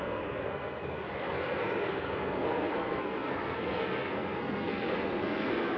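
Airbus A380 jet engines heard from the ground as the airliner flies past overhead: a steady jet noise that grows a little louder about one and a half seconds in.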